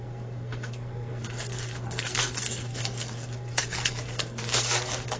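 Plastic card packaging crinkling and rustling in short irregular bursts as cards are handled, starting about one and a half seconds in and busiest near the end, over a steady low hum.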